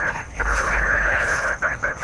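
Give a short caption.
Chickens clucking in short bouts.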